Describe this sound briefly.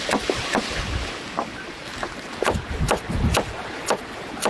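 Chef's knife chopping carrots and potatoes on a wooden cutting board.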